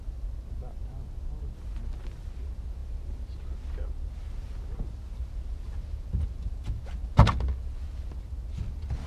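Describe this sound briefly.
Knocks on an aluminum boat's deck as an angler moves about.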